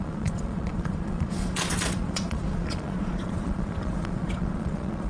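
Someone chewing a cookie close to the microphone: scattered sharp crunches, loudest in a quick cluster about two seconds in, over a steady low hum.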